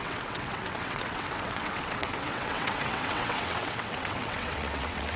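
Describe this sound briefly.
Steady hiss of rain falling on wet pavement, with the low rumble of passing traffic swelling now and then.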